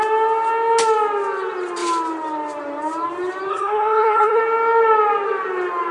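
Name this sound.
siren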